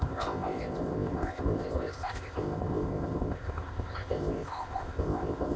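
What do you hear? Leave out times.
Children's raised voices inside a car cabin, over a steady low rumble and rubbing and bumping noise as a girl scrambles over the seats.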